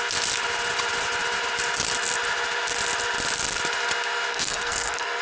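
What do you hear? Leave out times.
Rust-Oleum camouflage spray paint can spraying in short hissing bursts as a dark brown base coat goes on.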